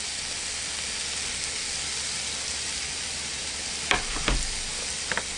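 Pork slices sizzling on the griddle side of a hot pot grill, a steady hiss, with a few knocks about four seconds in and again near the end.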